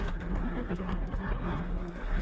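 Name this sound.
ocean surf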